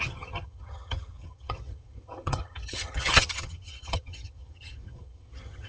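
Plastic letter punches of a We R Memory Keepers Word Punch Board clicking and knocking as they are shifted in the tray, with card stock rubbing and scraping against the board as it is pushed in and catches. The scrapes and clicks come in short uneven bursts.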